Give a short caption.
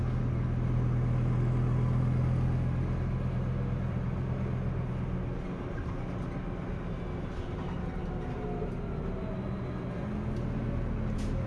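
Scania N320UB city bus's diesel engine running under changing load, its note shifting several times as the ZF automatic gearbox changes gear.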